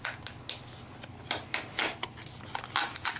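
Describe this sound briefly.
A small cardboard box and its torn-off pull strip handled by hand: scattered light clicks and rustles of paperboard.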